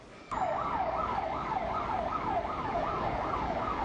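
Emergency vehicle siren in a fast yelp, its pitch sweeping up and down about two to three times a second, starting abruptly about half a second in. A steady low rumble of traffic runs underneath.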